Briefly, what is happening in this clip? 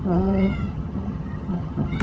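A young girl's wordless vocal sounds: short low hums and a few higher, squealing notes that bend in pitch.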